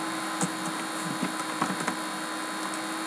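Steady electrical hum with a faint hiss, and a few faint clicks about a second and one and a half seconds in.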